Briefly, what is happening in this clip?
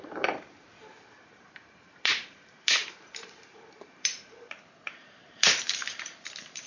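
Antler billet striking the edge of a stone biface disc in flintknapping, knocking off thinning flakes: sharp, irregular strikes, some single and loud, others in quick runs of small ticks, with pauses between.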